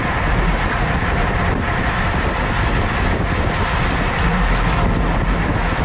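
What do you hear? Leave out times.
Steady wind rushing over a bicycle-mounted camera's microphone at racing speed, with the hum of tyres and drivetrains from a pack of road bikes riding close around it.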